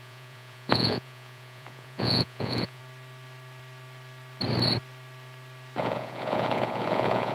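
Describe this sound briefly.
A steady low electrical hum with overtones from an old film soundtrack.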